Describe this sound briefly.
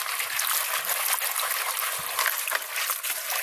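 A blue plastic gold pan being shaken and swirled under shallow creek water to wash out clay-rich dirt. The water sloshes and splashes in spells, broken by several brief pauses.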